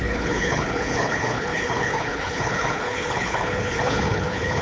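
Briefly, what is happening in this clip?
Electric passenger train running through the station at speed without stopping.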